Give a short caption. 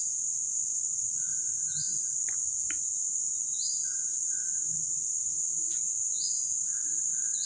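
A steady, high-pitched insect chorus of the forest.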